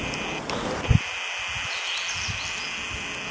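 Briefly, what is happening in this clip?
Bumblebee buzzing around flowers, with birds singing and chirping in the background and a few sharp clicks and rustles.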